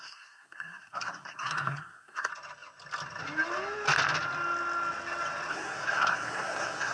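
TCM 706 skid steer loader starting up. After a few knocks and rattles there is a rising whine, then a loud clunk about three and a half seconds in, and the engine then runs steadily.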